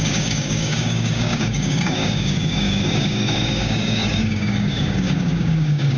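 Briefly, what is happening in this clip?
Rallycross Supercar's turbocharged four-cylinder engine heard from inside the cockpit under race load, its revs repeatedly climbing and dropping through gear changes and corners, with many sharp crackles and knocks over it.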